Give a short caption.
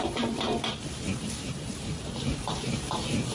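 Sliced onions sizzling in a black iron wok over a running gas wok burner, with a metal ladle clanking and scraping against the wok in quick clusters as they are stirred.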